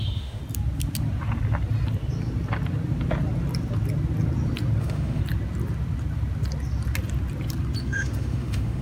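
A long-tailed macaque nibbling and chewing a small piece of food, heard as scattered small crunching clicks over a steady low rumble.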